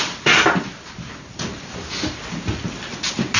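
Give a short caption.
A few scattered clicks and knocks in a small room.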